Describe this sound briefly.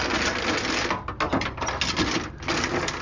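Steel tie-down chain rattling and clinking in irregular bursts as it is dragged over the trailer deck and worked onto a chain binder and hook.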